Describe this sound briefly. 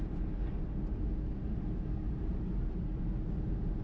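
A car driving at a steady pace: continuous low engine and road rumble.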